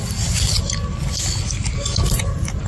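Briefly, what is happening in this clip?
Macaques chewing and biting kernels off a corn cob: irregular small crunches and clicks.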